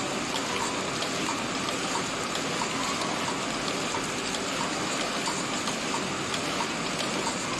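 Oil or paste sachet packing machine running steadily, its rollers drawing the sachet film through, with a continuous mechanical rattle and faint regular ticking.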